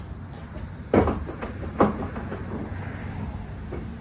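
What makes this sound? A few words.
bumper cover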